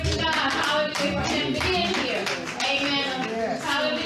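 Congregation hand-clapping in a steady rhythm, about three claps a second, under a woman's voice on a microphone, with a low thump right at the start.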